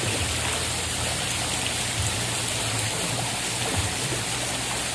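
A steady hiss of splashing, running water.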